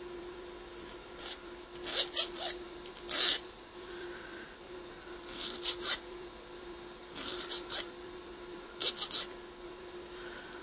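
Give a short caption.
Small hand file rasping on a small clarinet thumb-rest part held in the fingers, taking a small piece off.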